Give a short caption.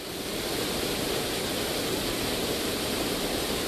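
Waterfall pouring into a rock pool.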